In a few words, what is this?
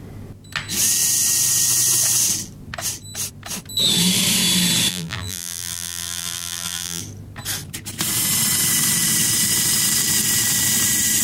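toy motor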